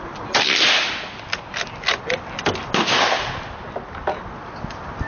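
Two shots from a Marlin 783 bolt-action rifle in .22 WMR, about two and a half seconds apart, each trailing off in an echo. Between them come a few light clicks as the bolt is worked. A shorter sharp crack comes near the end.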